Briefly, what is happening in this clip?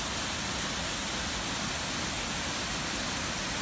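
Rapids of the Niagara River rushing over low rock ledges.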